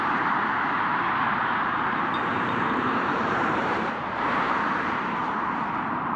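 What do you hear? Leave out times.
Road traffic passing close by.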